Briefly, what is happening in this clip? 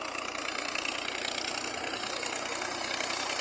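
A tubewell's outlet pipe gushing a heavy, continuous stream of water that splashes into a muddy pool, over a steady machine hum from the pump.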